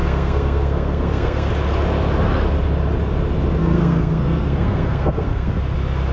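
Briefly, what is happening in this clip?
Motor scooter running while being ridden along a road.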